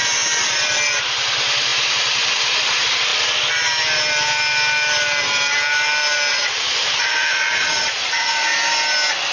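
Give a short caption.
Handheld electric angle grinder with an abrasive disc grinding a steel machete blade: a harsh hiss of disc on steel over the motor's whine.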